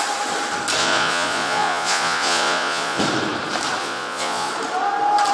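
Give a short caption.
Ice hockey play on a rink: sharp knocks of sticks and puck on the ice and boards come at irregular intervals over steady arena noise, with short shouts from players or spectators now and then.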